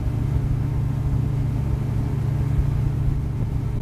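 Boat motor running steadily under way, a loud, even drone with an uneven low rumble beneath it. A short thump comes near the end.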